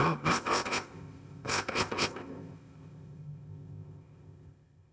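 Hellcat-swapped Chrysler 300's supercharged Hemi V8 revved hard twice through an exhaust with the resonators cut out, with sharp cracks at the top of each rev, then dropping back toward idle.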